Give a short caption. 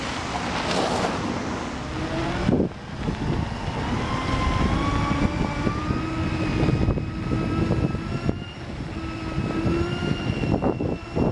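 Segway personal transporter riding along, its drive whining in a pitch that climbs slowly with speed, over a rushing, rumbling noise on the microphone.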